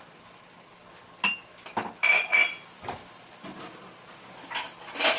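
Kitchen utensils and dishes clattering during food preparation: a string of short knocks and clinks, the loudest a pair of ringing clinks about two to two and a half seconds in.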